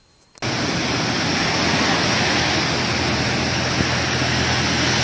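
Steady rushing of ocean surf and wind, starting suddenly less than half a second in after near silence, with a low steady hum underneath.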